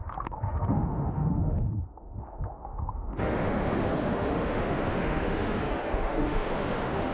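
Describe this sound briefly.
Muffled water sloshing and gurgling, as heard with the microphone at or just under the waterline in a breaking wave.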